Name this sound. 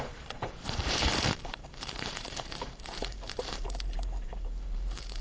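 handling noise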